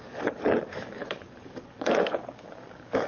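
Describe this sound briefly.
Rigid clear plastic clamshell packaging crackling and snapping as it is cut open with a utility knife and bent apart, in irregular bursts of crinkles and clicks.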